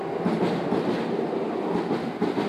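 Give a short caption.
A vehicle passing.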